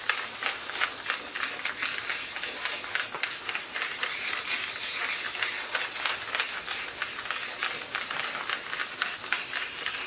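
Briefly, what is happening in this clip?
A high-pressure spray hissing steadily.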